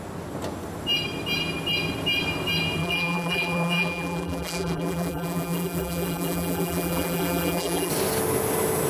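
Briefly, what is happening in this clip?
Sheet-fed offset printing press running with a steady mechanical noise.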